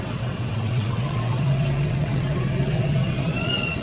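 A vehicle engine running steadily nearby, a low even hum, with a short high chirp right at the start.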